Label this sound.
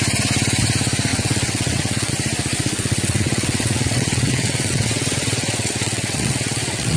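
engine, bird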